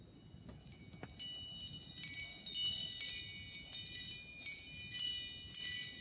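Metal chimes ringing: a quick run of many high, bright tones struck one after another, starting about a second in and growing fuller and louder.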